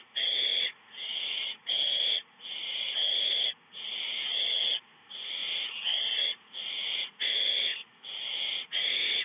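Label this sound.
barn owl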